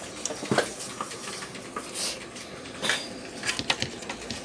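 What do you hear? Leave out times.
Irregular clicks and light knocks from hands handling wires and plastic parts inside an opened wireless speaker's casing.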